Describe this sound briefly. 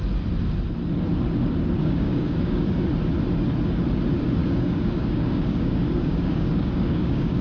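Steady, loud rumble of an Airbus A380-800 in flight or on its roll, engine and airflow noise heard from inside the cabin, with the weight low in pitch.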